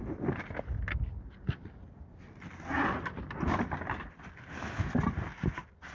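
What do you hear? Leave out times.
Rummaging through a pile of discarded items: plastic bags and wrappers rustling and crinkling, with light knocks and clatters as things are shifted.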